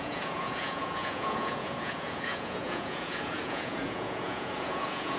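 A butcher's blade working on a beef carcass in quick rasping strokes, about three a second. The strokes fade about three and a half seconds in and return weaker near the end.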